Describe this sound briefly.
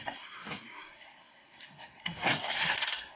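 John Deere 1070G harvester processing a pine log with its head. Scattered cracks and clatter come as the stem is fed and delimbed.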